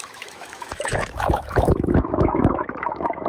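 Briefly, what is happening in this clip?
Shallow creek water rushing and splashing around a landing net.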